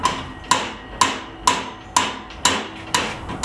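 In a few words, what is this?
hammer and chisel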